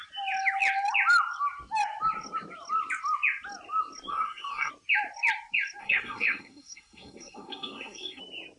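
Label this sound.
bird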